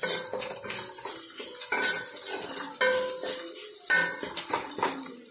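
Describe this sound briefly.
Steel spoon stirring and scraping shallots, curry leaves and green chillies around an aluminium pan.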